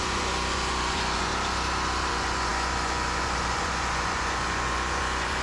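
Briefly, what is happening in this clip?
A small engine running steadily at a constant speed.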